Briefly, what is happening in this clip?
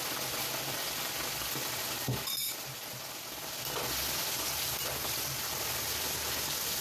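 Pieces of seasoned beef sizzling as they fry in hot oil in a metal pan.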